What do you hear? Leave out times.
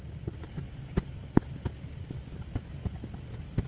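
Aari hook needle punching in and out of fabric stretched taut on an embroidery frame while chain-stitching an outline.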